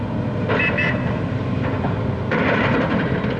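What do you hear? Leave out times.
John Deere excavators' diesel engines running steadily.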